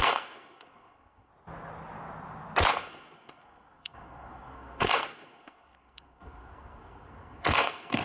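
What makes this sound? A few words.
pistol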